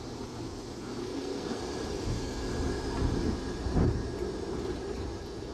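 BR class 08 diesel shunter running as it passes at close range, its English Electric six-cylinder diesel engine growing louder as it draws level, with a single sharp knock about four seconds in.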